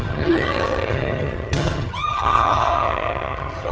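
Dodgeballs striking during play, with a sharp knock at the start and a louder, deeper thud a little before two seconds in, followed by players' high-pitched shouts.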